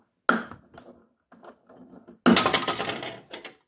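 Plastic clicking and scraping as a round plastic cover is worked loose and pried off the inside wall of a fridge compartment. There is a sharp click about half a second in and small knocks after it. A louder crackling scrape of about a second comes about two and a half seconds in.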